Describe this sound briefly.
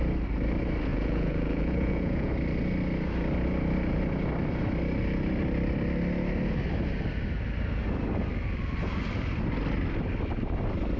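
Trail motorcycle engine running as the bike is ridden.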